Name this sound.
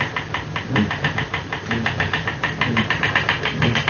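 spinning wheel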